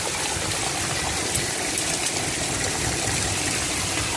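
Heavy rain falling steadily on a soaked dirt yard, a continuous hiss scattered with the faint ticks of single drops.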